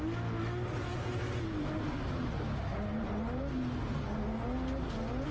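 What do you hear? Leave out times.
2JZ inline-six in a Nissan S14 drift car heard from inside the cabin, its revs climbing, holding high and dropping again over and over while drifting, with tyres skidding.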